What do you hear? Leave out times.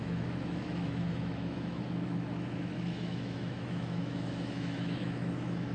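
Heavy mining diesel engines of a hydraulic shovel and haul truck running in a steady, low drone while the shovel loads the truck.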